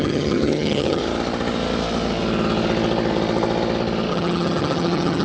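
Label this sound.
brushcutter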